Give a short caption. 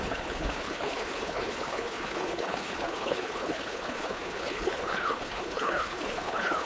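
Steady rush of running water.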